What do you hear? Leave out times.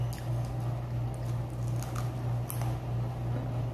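Soft wet squishing and a few faint clicks of someone eating with her fingers, picking food off a plate and chewing, over a steady low hum that is the loudest sound throughout.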